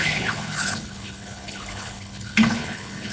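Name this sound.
cooking utensils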